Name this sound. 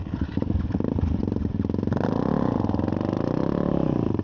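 ATV engine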